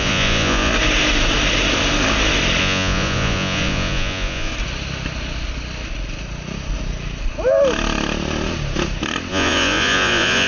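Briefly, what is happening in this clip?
Dirt bike engine revving up and down with the throttle while riding a rough trail, with wind buffeting the helmet-mounted microphone.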